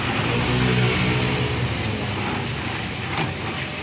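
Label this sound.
road traffic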